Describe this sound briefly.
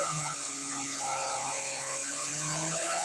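NW258 two-stroke chainsaw revving up and cutting into a tree trunk, its engine pitch sagging and recovering several times as the chain bites.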